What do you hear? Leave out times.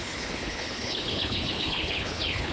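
Steady rush of a river running over rocky rapids.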